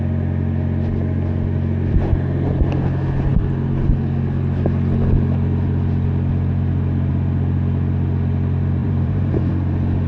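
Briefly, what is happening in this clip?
Steady low engine hum running at an even pitch.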